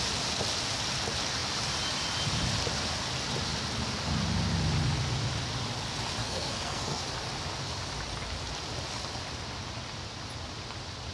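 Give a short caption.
Steady city traffic on a wet, slushy road: a continuous hiss of tyres on wet asphalt over engine rumble.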